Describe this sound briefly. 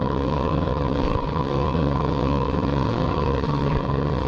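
Stand-up jet ski engine running hard and revving, loud and steady.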